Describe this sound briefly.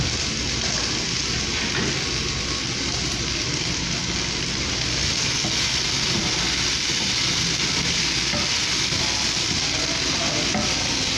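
Sliced onion and green bell pepper sizzling in a nonstick frying pan while a spatula stirs them, with a few short clicks of the spatula against the pan.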